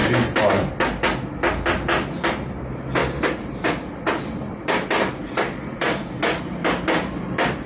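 Chalk writing on a chalkboard: an irregular run of sharp taps and short scratches, a few a second, as each letter is written.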